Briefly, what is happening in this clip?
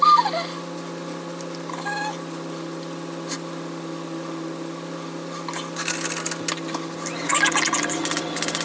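Hair being handled and brushed.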